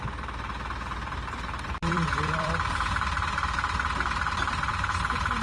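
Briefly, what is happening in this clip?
Vehicle engine idling with a low, steady rumble and faint voices.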